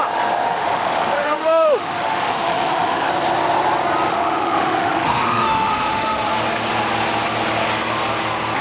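A crowd of protesters shouting over the steady running of a police water cannon truck's engine and the continuous hiss of its water jets.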